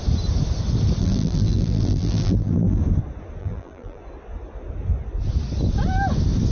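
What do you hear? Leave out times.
Wind buffeting the microphone as a steady low rumble.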